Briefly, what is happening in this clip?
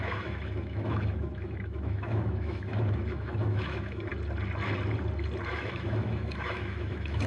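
Hands stroking through the water on both sides of a prone paddleboard.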